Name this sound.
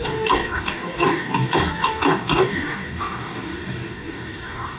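computer mouse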